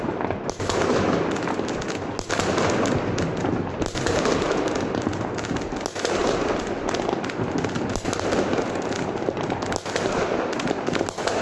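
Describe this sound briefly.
Fireworks and firecrackers going off all at once: a dense, continuous barrage of overlapping bangs and crackling.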